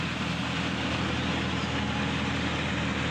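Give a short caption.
Sonalika DI-50 RX tractor's diesel engine running steadily under load while it works through a flooded rice paddy. Its pitch wavers a little.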